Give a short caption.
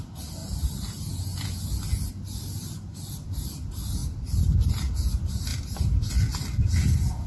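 Aerosol spray-paint can hissing in long passes, with brief pauses between strokes. Bursts of low rumble come and go underneath.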